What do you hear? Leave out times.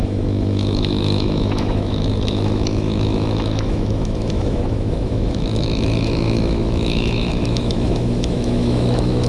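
Yamaha Sniper 155's single-cylinder four-stroke engine running steadily at cruising speed.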